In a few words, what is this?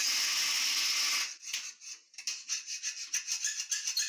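drill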